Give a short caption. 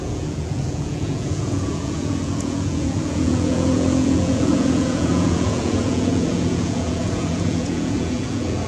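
Steady low rumble of vehicle engines and traffic, with faint distant voices and a few light clicks.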